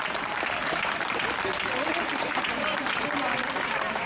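Audience applauding, a dense patter of claps with some voices in the crowd mixed in.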